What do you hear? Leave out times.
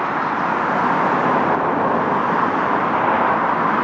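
Distant road traffic.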